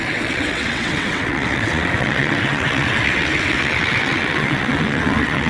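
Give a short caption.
Steady rushing outdoor background noise.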